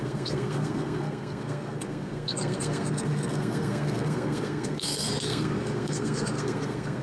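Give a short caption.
Felt-tip marker scribbling on a paper plate in quick back-and-forth strokes, faint, colouring in a shape.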